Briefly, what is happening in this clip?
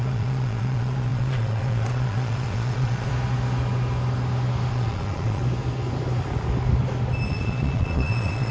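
Rail train's diesel engine running steadily while rail is pulled off during unloading.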